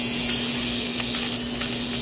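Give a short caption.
Finishing Touch Flawless Brows electric brow trimmer running against the eyebrow: a steady hum with a hiss over it and a few faint ticks.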